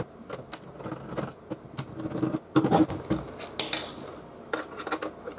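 Irregular light clicks and metallic rattles of a CD-ROM drive's sheet-metal casing being handled and turned over by hand, busiest around the middle.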